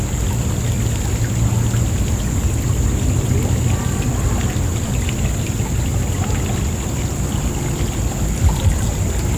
A small covered bridge over a creek. A family walking by, cars cruising on the road beyond the trail. A man's heavy footsteps nearly mask the sound of the creek, but not quite.
GA, USA